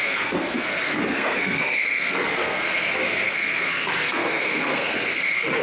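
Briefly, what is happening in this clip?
Several small electric radio-controlled ministox cars racing together: a high motor whine that wavers up and down as they speed up and slow for the bends, with frequent sharp clicks and knocks of cars striking the barriers and each other.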